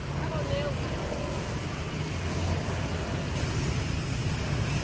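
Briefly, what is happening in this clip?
Persian cat meowing several times in short rising and falling calls, over a steady low traffic rumble.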